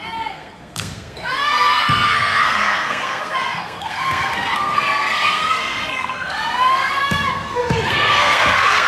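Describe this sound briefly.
Volleyball rally in a gym.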